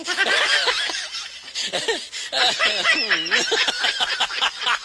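People laughing and snickering in short bursts.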